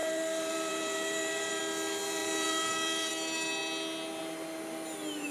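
SINMIC SC1325 ATC CNC wood router's spindle running with a steady high whine. About five seconds in, the pitch starts to fall as the spindle slows.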